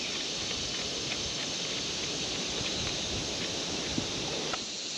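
Steady high-pitched chorus of insects, with a few faint clicks of metal and plastic parts being handled.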